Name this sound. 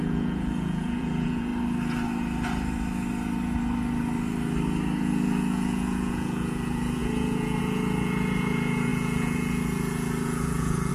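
engine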